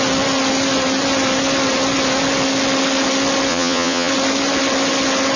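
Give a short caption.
Countertop blender motor running loud and steady on low speed, blending cut wheatgrass in water.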